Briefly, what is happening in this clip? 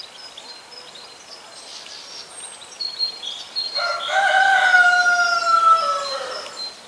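Small birds chirping and twittering throughout.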